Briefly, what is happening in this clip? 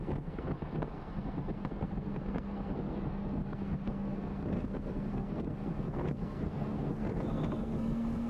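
2012 Porsche Cayman R's 3.4-litre flat-six, heard from inside the cabin, pulling hard in third gear with its note rising steadily toward about 6,000 rpm.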